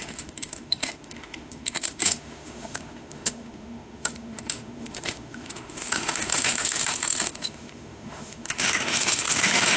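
Battery-powered plastic toy train running on rack-toothed track, its gear clicking rapidly against the track teeth in two stretches, with scattered clicks of plastic pieces being handled before that. A short rising-then-falling vocal sound comes right at the end.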